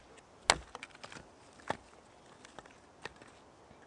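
Wooden baton striking the spine of a stainless-steel Mora Bushcraft knife driven into a dry log, splitting it: a sharp knock at the start and a louder one under a second in. Fainter knocks of wood follow about two and three seconds in.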